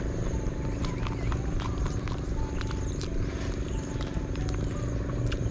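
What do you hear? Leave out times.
A small engine runs steadily with an even hum.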